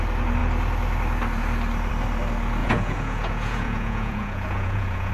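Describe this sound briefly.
JCB backhoe loader's diesel engine running steadily while the backhoe arm and bucket work, with a thin whine that comes and goes.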